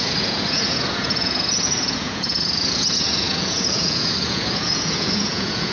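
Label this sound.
insects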